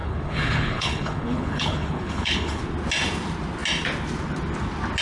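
Kitchen knife cutting a tomato on a plastic cutting board: a series of sharp knocks as the blade meets the board, about one every half second to second, unevenly spaced.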